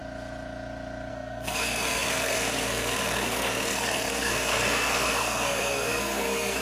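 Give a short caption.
Angle grinder with a cut-off disc cutting through diamond plate, a steady loud grinding.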